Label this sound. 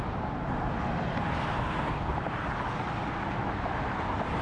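road traffic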